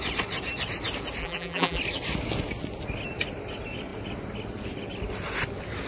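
A steady, high-pitched insect chorus at a lakeshore, with a quick run of light clicks in the first two seconds or so that fades into a quieter, even background.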